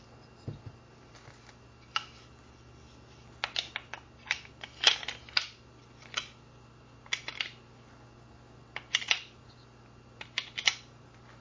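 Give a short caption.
Brass .45 ACP cartridges and a white plastic BMT Mooner moon-clip loader clicking and clattering as rounds are handled and set into the loader.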